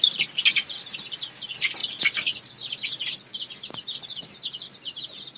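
A brooder full of young chicks peeping, many short, high chirps overlapping without a break.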